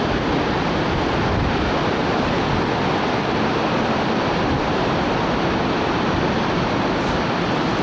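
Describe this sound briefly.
Niagara Falls: the steady rush of the falling water, an even noise with no breaks.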